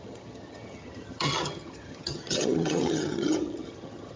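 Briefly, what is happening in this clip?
A metal baking sheet and oven rack clanking and rattling as the sheet is taken out of the oven and set down.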